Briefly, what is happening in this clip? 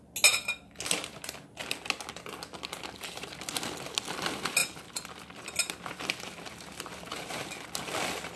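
Plastic salad-kit bag crinkling and rustling as a hand rummages inside it, with a few sharp clicks.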